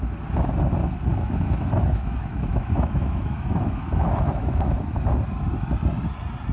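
A truck's turbo diesel engine idling: a steady, loud, rough low rumble.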